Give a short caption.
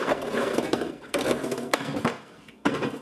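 Plastic blister pack of pop tube fidget toys being torn open by hand, crackling and crinkling with many irregular sharp clicks.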